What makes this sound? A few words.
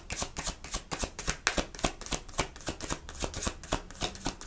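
playing cards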